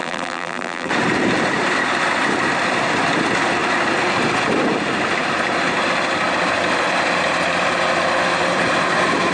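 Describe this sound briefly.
Kubota DC-105X combine harvester running while it harvests rice, a steady engine and machinery drone.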